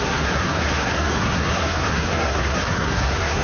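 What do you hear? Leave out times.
Water of a garden waterfall and stream running steadily, with a low rumble underneath.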